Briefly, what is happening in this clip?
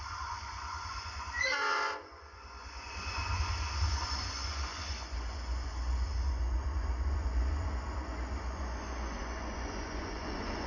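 G class diesel locomotive approaching and passing with a passenger train, its engine throbbing louder as it nears.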